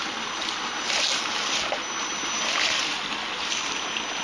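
Creek water rushing steadily. A thin high whine comes and goes over it.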